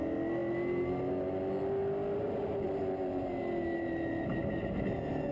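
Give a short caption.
Stock car's V8 engine heard from inside the cockpit, under way on the oval.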